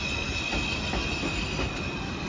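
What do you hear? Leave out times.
New York City Subway 2 train pulling out of an elevated station and running away down the track.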